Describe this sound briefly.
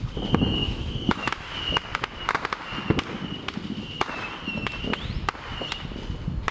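Fireworks going off.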